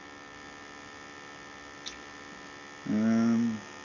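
Steady electrical mains hum in the recording, with a faint click about two seconds in. About three seconds in, a man makes a short wordless hesitation sound, under a second long.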